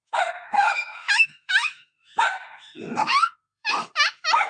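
A puppy yapping: a quick run of about a dozen short, high-pitched barks and yips, with one lower, rougher call about three seconds in.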